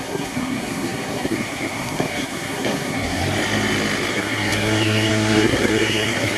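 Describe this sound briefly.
Busy city street.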